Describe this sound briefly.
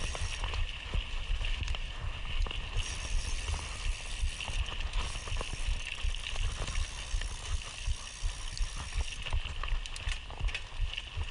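Mountain bike ridden along a dirt cross-country trail: a continuous run of rattles, clicks and knocks from the bike over rough ground, under a heavy, uneven low rumble.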